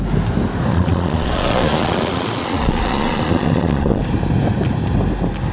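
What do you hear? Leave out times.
Wind buffeting the microphone of a camera on a moving bicycle.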